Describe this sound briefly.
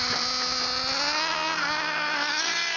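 Radio-controlled car's motor whining as it is driven over the dirt track.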